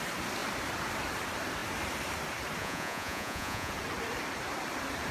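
Steady rush of ocean surf washing and breaking around black lava rocks.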